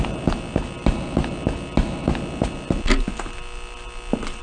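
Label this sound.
footsteps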